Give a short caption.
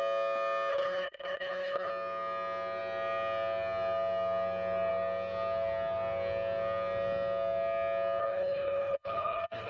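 Federal Signal Thunderbolt 1000T outdoor warning siren sounding its Alert signal, a steady unbroken tone. The rotating horn makes it swell and dip slightly in loudness.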